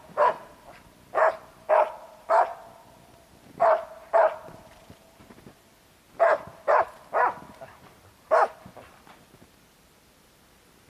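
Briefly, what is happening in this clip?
Hunting dog barking at a squirrel in the tree, marking where it is. About a dozen short, sharp barks come in runs of two or three.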